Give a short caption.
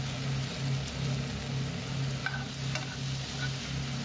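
Sliced onions, tomato and green chillies sizzling in a frying pan, stirred with a metal spoon that clicks and scrapes against the pan now and then. A steady low hum runs underneath.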